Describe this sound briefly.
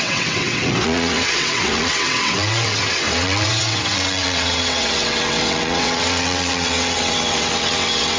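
Two-stroke chainsaw engine, converted to drive an abrasive cut-off disc by belt, revving up and holding at high speed while the disc grinds through steel tubing, with a high grinding hiss over the engine.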